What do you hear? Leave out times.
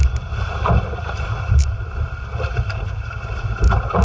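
Wind buffeting the microphone and water rushing past the hulls of a Haines Hunter Tramp folding trimaran sailing fast through chop.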